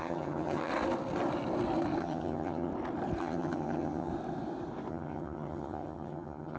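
Skateboard wheels rolling over a concrete sidewalk: a steady rumble that builds about half a second in and slowly eases off, with a few sharp clicks along the way.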